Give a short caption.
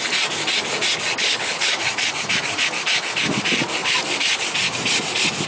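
Sandpaper held by hand scrubbing the rusty steel blade of an old Disston handsaw in rapid, even back-and-forth strokes, taking the rust off the blade.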